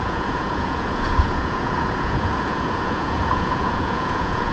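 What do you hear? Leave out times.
Steady rush of river whitewater through a rapid, with scattered low thumps and knocks on the microphone.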